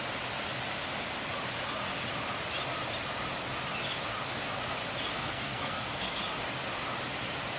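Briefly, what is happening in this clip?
Steady rushing of running water, even throughout, with brief faint high chirps of small birds scattered through it.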